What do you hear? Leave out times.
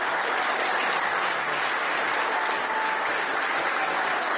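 Audience applauding: a room of seated dinner guests clapping steadily.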